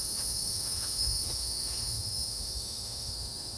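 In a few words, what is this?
insects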